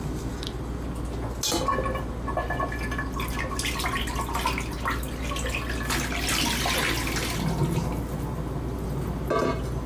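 Water dripping and trickling through a strainer, with two short knocks, one about a second in and one near the end.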